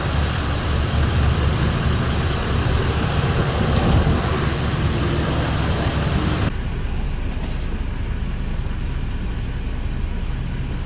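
A motor vehicle engine idling steadily under a broad outdoor noise. About six and a half seconds in, the sound changes abruptly to a duller, lower hum.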